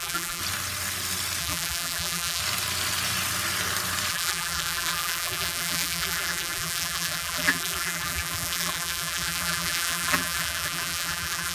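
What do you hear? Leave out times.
Raw plantain slices shallow-frying in oil on a dosa tawa: a steady sizzle.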